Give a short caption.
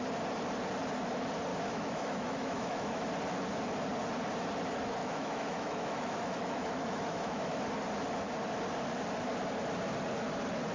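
Steady, loud drone of an aircraft's engine, heard from the aircraft filming from the air, unbroken and unchanging throughout.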